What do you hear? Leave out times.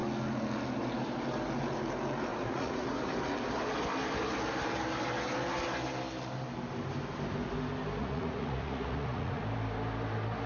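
NASCAR Cup stock cars' V8 engines running on the oval.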